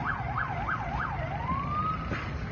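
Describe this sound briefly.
Police car siren switched on with a quick rising whoop.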